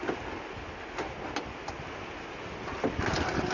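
A 1995 Pontiac Firefly's radiator being wiggled loose from the car's front end: its plastic end tank and core knock and scrape against the surrounding metal. Quiet handling noise at first, then a few sharp knocks and clatter in the last second or so.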